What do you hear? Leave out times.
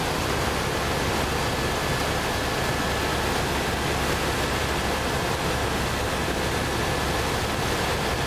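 Steady rumbling, rushing noise of a moving vehicle, with a faint steady high tone running through it.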